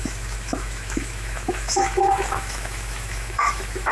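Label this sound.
frying onions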